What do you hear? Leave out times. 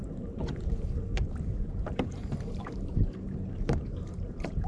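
A kayak on the water: a steady low rumble of water and wind noise, with many small knocks and clicks scattered throughout.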